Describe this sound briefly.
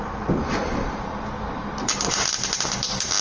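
MIG welder laying a rosette (plug) weld through a drilled hole into the panel behind.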